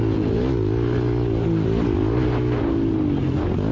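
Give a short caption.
Kawasaki KLX pit bike's single-cylinder four-stroke engine, heard from on the bike, revving up and down continuously as it is ridden through the turns of a dirt track.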